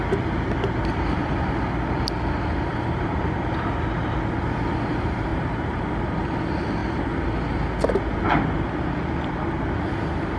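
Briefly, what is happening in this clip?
Diesel engine of a Liebherr LTR 1100 telescopic crawler crane running steadily while it holds a yacht on its hook, with a few short sharp metallic knocks from steel gear on the work pontoon.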